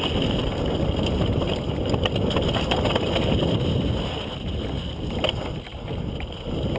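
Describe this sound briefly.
Mountain bike riding fast down a rough dirt and rock trail: wind rushing over the camera's microphone and the rumble and rattle of the bike over the ground.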